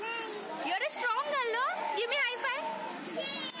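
Young children's voices talking and calling out, high-pitched and swooping up and down in pitch.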